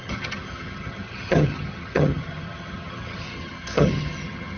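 Four sharp metal clicks and clanks as a pliers wrench is set and clamped onto a fitting on a CNC router's aluminium gantry to tighten it, over a faint steady hum.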